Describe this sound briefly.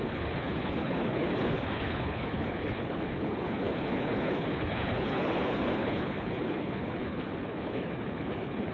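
Air rushing over the onboard camera of a Multiplex Cularis RC glider in flight.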